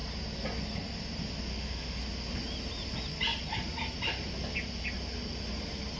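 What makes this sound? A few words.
bird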